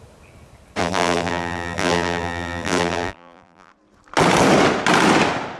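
Gunfire in street combat: three loud reports about a second apart, each trailing off in echo. After a brief gap, two more loud reports come near the end.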